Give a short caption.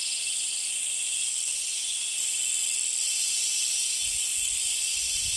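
Dense rainforest insect chorus of high, steady buzzing and trilling.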